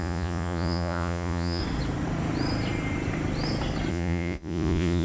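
A bird repeating a short high call about once a second, over the pulsing chirp of insects. The sound drops out briefly about four seconds in.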